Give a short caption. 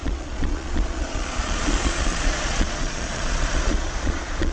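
Wind buffeting the microphone of a camera riding along on a moving bicycle.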